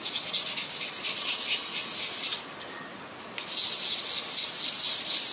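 A flat sanding stick rubbed back and forth in quick, even strokes over the mating face of a small plastic model rudder half, flattening it so the trailing edge will close thin and gap-free. Two bouts of rapid hissy strokes with a pause of about a second between them.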